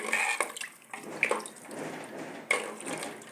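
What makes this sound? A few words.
pouring water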